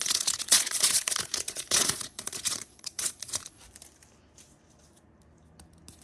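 Foil Yu-Gi-Oh! booster pack wrapper being torn open and crinkled for about three seconds, followed by a few light clicks and rustles as the cards are slid out, then it goes quiet.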